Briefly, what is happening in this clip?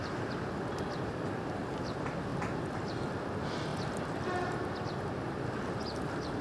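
Steady outdoor background noise, an even low rumble, with faint short high chirps scattered throughout.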